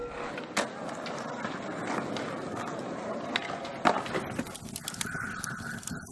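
A brass singing bowl's ringing dies away at the start, giving way to a steady rustling, scraping noise with scattered clicks and knocks. A short steady tone sounds about five seconds in.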